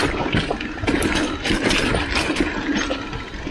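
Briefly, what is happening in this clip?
Mountain bike riding down a bumpy dirt forest trail: tyre noise on the dirt with a constant run of irregular knocks and rattles from the bike jolting over the bumps.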